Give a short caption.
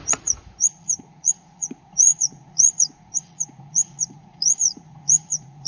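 A bird calling.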